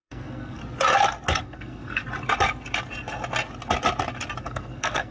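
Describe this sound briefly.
Clear plastic cups set down on a stone counter and ice cubes scooped into them.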